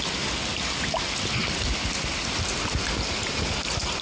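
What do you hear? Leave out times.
Rain falling on a wet paved path and into shallow puddles.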